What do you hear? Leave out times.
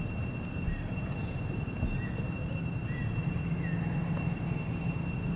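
Steady high-pitched insect drone outdoors.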